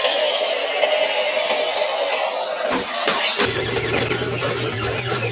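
Small electric motor and gears of a radio-controlled scale truck whining steadily as it crawls up a dirt slope. A few sharp knocks come about halfway through, after which a steady low hum takes over.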